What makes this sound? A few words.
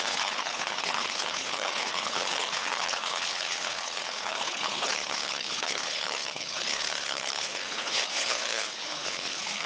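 scooter engine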